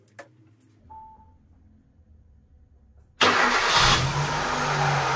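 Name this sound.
car engine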